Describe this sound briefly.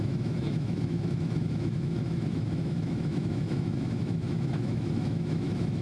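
Steady cabin noise inside a Boeing 777-300ER in flight: a low, even rush of airflow and drone from its GE90 engines.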